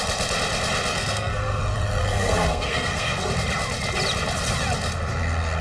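Single-engine propeller fighter plane's piston engine droning steadily as it flies over, with sliding changes in pitch about halfway through.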